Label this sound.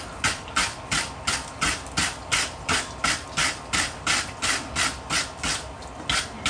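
wire brush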